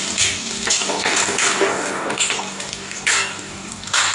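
Butter sizzling and crackling around boiled eggs frying in a non-stick pan. It is broken by a few sharper clicks, the loudest a little past three seconds and again near the end. A steady low hum runs underneath.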